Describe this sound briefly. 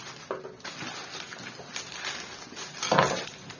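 Kitchen knife cutting through soft dough and knocking on a plastic cutting board, with the dough being handled: a string of irregular light taps and knocks.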